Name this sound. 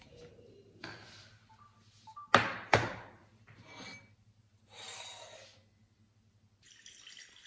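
wine pouring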